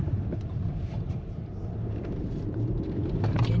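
Car cabin noise while driving: a steady low hum of engine and tyres on the road, heard from inside the car.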